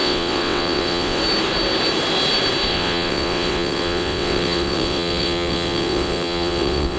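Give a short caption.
Boeing 767 freighter's twin turbofan engines at taxi power: a steady jet whine with high tones over a lower hum.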